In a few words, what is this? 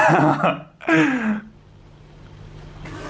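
human voice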